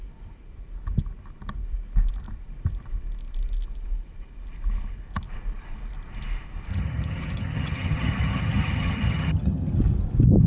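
Mountain bike rolling fast down a rough dirt trail, heard from a helmet-mounted camera: a low rumble of tyres and wind with scattered knocks from bumps, and a hiss over a few seconds in the second half. Near the end, heavy wind buffets the microphone.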